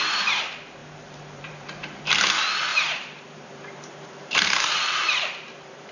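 Cordless impact wrench run in three short bursts of under a second each on bolts at the flywheel end of a diesel engine block, its motor pitch sweeping as it spins up and stops.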